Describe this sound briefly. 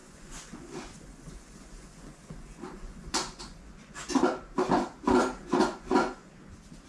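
A mostly quiet room with an animal calling.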